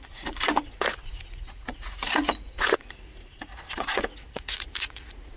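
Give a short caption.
Firework canister shells being dropped by hand into the plastic mortar tubes of a wooden rack: a series of irregular hollow knocks and clatters.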